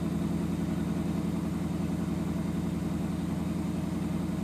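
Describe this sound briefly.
Old-body-style GM pickup truck's engine starting.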